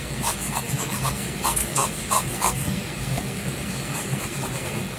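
Pen sketching on paper, faint: a run of about nine quick, short strokes in the first half, then only light traces.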